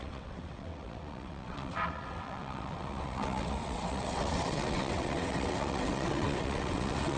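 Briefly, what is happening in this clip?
Tokyu 5050-series electric train passing through a station at speed without stopping, its wheels clattering over the rail joints.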